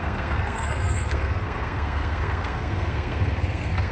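Military cargo truck's diesel engine running with a steady, low-pitched sound as the truck moves slowly past close by.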